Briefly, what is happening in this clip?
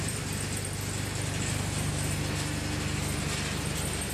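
Gas burner of a soda kiln: a few faint knocks.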